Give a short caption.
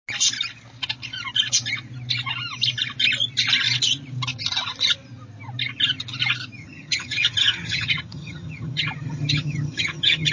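A flock of budgerigars chattering: fast, overlapping chirps and warbles, with a steady low hum underneath.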